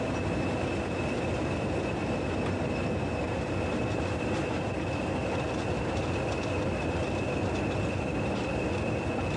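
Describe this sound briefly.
A pair of Class 20 diesel locomotives with English Electric eight-cylinder engines running with a train. It is a loud, steady engine and rail noise with a constant high whistle over it.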